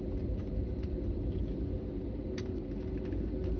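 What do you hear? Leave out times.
Steady rumble of an airliner heard inside the cabin as it rolls down the runway after landing: wheels on the runway and engines, with a steady hum, easing slowly. A few light clicks or rattles sound now and then.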